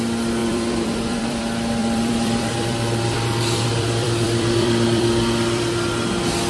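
Hydraulic power unit of a scrap car baler running: electric motor and hydraulic pump giving a steady hum with a whine. The mix of tones shifts about two and a half seconds in.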